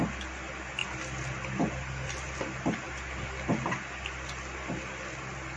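Close-up eating sounds of rice and fish curry eaten by hand: several short wet mouth and finger sounds at irregular intervals, over a steady low hum.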